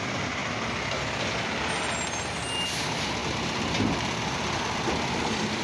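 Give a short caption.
Automated side-loader garbage truck running close by, its engine and hydraulic arm working as it pulls up to a curbside trash cart and grabs and lifts it. The noise is steady, with a few brief louder sounds.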